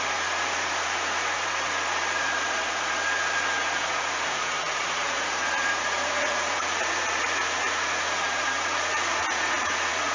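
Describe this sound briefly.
New Holland TVT 145 tractor's six-cylinder diesel engine running steadily under load while pulling a five-furrow plough, heard from beside the exhaust stack outside the cab. A steady high whine runs over the engine noise.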